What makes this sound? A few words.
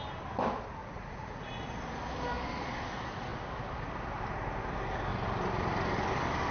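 traffic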